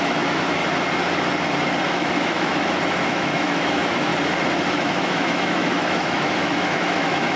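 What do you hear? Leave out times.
Frick 00 circular sawmill running steadily, its power unit and spinning head saw making an even mechanical sound with no clear change.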